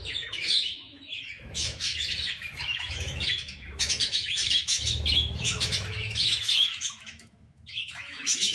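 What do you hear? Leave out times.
Several budgerigars chattering and chirping in rapid, scratchy bouts, with brief lulls.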